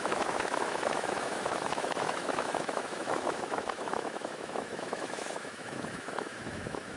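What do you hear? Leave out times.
Wind buffeting the microphone of a camera moving along a paved path, with rolling road noise and crackles.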